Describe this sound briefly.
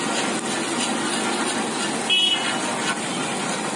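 Kothu parotta sizzling on a flat griddle as a metal spatula stirs and scrapes it, with a few sharp clinks of the spatula on the griddle.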